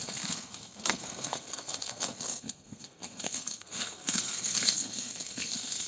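Broad okam leaves and split bamboo strips rustling and crinkling as they are handled and tied into a bundle, with irregular small crackles throughout.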